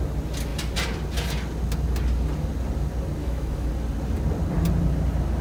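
Hitachi passenger elevator car travelling between floors: a steady low rumble of the moving car. Several sharp clicks come between about a half and two seconds in, and one more near the end.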